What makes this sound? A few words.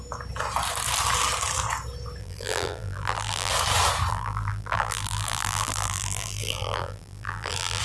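ab wheel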